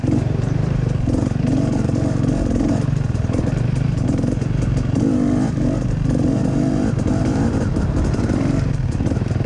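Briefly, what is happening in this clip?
KTM dirt bike engine running on a trail, heard close up from the rider's position, its revs rising and falling as the throttle opens and closes.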